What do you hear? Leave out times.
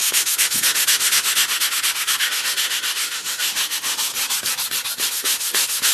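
Hand-sanding a wooden cleaver handle with a loose perforated sanding disc held in the fingers: fast back-and-forth scratchy rubbing strokes.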